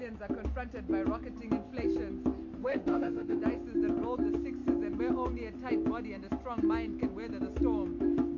Mufakose, Harare, Zimbabwe - Blackheat jamming in Mufakosi...
We are sitting a long morning under a tree in a garden in Mufakosi township of Harare. You can hear the traffic of one of the main Through-roads just behind the garden-hedge. Blackheat DeShanti is jamming away with her band… children and neighbors drop buy and linger… “Deep in the Pulse of Africa…”